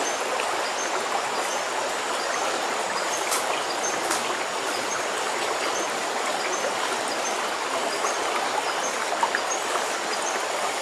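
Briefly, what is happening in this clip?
Rural outdoor ambience.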